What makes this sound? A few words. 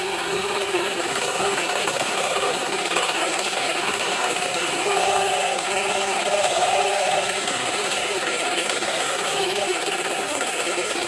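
train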